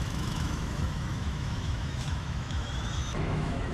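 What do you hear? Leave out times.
Busy street traffic, motorbike and car engines passing close by as a steady low rumble.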